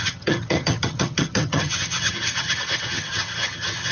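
Small stencil brush dabbing chalk paint through a silkscreen stencil onto a wooden stool top: a quick run of faint taps in the first couple of seconds, then soft brushing, all quiet.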